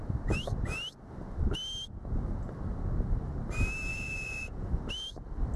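Shepherd's whistle commands to working sheepdogs. Two quick rising whistles about half a second in are followed by a short whistle that rises and then holds. A long level whistle comes in the middle, and another short rising whistle near the end. Wind rumbles on the microphone underneath.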